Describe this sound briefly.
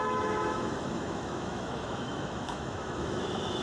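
Vehicle horns sounding in road traffic.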